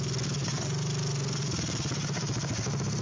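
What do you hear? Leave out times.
Riding lawn mower engine running steadily, filmed from under the deck while its drive belt turns over a newly fitted idler pulley. The pulley was added to stop the belt slipping and popping off.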